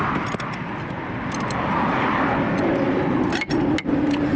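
Steady running noise of a motor vehicle, with light metal clinks of spanners working on a car's wheel hub.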